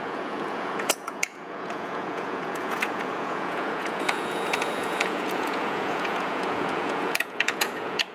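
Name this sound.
plastic clips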